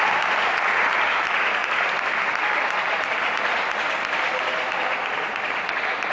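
Spectators applauding in a large hall between table tennis points: dense clapping that slowly dies away.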